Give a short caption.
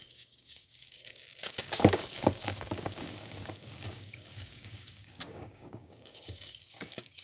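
Reformed gym chalk crumbling and crushing in bare hands, with crackling and gritty rustling as the dry powder is rubbed and dropped onto a heap of loose chalk.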